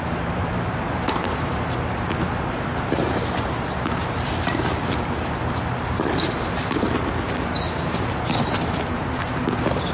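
Tennis rally on a hard court: a dozen or so sharp knocks, roughly one a second, as rackets strike the ball and it bounces on the court, with footsteps between.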